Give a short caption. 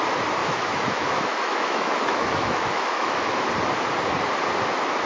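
Steady rushing of a shallow river flowing over rocks and small rapids.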